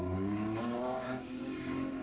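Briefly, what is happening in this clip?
BMW 320i E30's straight-six engine revving hard and dropping back repeatedly as the car is drifted through hairpins, with tyres skidding and squealing on the tarmac.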